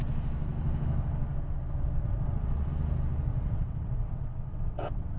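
Semi-trailer truck's diesel engine running steadily under road noise, with a short sharp sound about four and a half seconds in.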